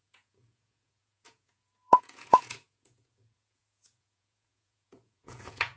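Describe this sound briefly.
Small magnetic balls clicking and snapping against each other as they are set in rows onto a block of magnetic balls.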